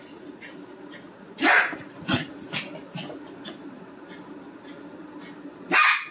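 Small dog barking in play as a hand teases it: two loud sharp barks, about one and a half seconds in and near the end, with a few softer yips between.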